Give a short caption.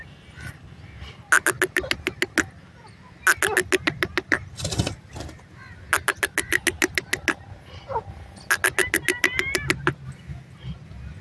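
A francolin (teetar) calling.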